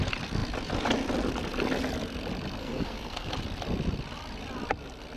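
Mountain bike rolling fast down a dirt trail: tyres running over dirt and dry leaves, and the bike rattling with frequent knocks and clicks over bumps, under a steady low rumble of air rushing past the camera. It gets a little quieter after about five seconds.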